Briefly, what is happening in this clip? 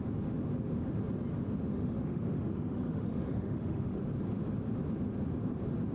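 Cabin noise inside a Boeing 767-300 while it taxis: the engines at taxi power and the airflow give a steady, even rumble with a faint steady high whine above it.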